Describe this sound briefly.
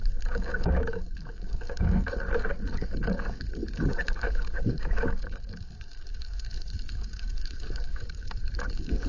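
Underwater sound picked up through an action camera's housing: water rushing and gurgling.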